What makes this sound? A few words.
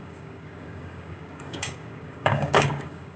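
hand tool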